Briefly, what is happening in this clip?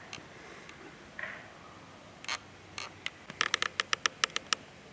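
Scattered single sharp clicks over a faint steady hiss.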